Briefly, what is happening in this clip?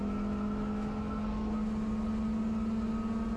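Race car's engine heard from inside the cabin at full throttle.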